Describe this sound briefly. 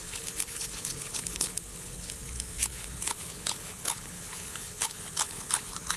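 Knife cutting along the backbone of a scaled fish on a wooden chopping block: scraping strokes with a run of sharp clicks as the blade crunches through the bones and knocks the board.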